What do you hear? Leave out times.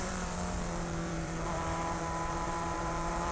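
Dallara Formula 3 car's Alfa Romeo four-cylinder racing engine at full throttle, heard from the cockpit.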